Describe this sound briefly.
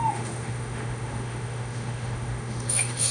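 Chihuahua scratching and pawing at the fabric and zippers of a dog stroller.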